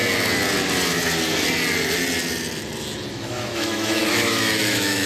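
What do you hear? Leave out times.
Several MotoGP four-cylinder race bikes at high revs going past on the track, their engine notes falling in pitch one after another as they go by.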